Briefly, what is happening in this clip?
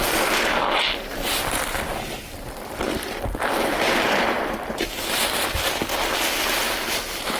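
Wet sponges loaded with a powder paste being squeezed by hand: a wet, hissing noise that swells and fades with each squeeze.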